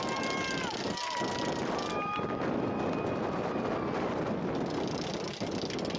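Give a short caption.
Raised voices shouting and calling out across an outdoor soccer field during play, in short scattered calls with no clear words, over a steady bed of open-air noise.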